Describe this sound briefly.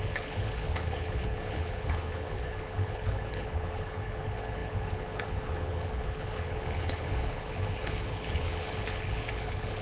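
Chicken pieces, chillies and onion sizzling in a wok while a wooden spatula stirs and turns them, tapping and scraping against the pan now and then. A faint steady tone runs underneath.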